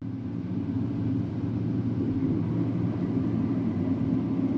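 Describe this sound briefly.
Steady machine running.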